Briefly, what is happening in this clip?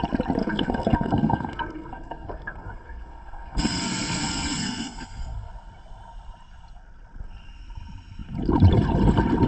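Scuba diver breathing through a regulator underwater.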